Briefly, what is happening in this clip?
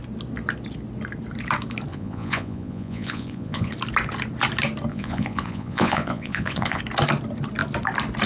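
Hands squeezing and pressing slime: a string of irregular clicks, pops and crackles, denser in some stretches and sparse in others.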